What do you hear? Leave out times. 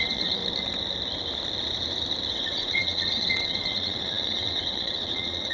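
A dense, steady chorus of high-pitched animal calls.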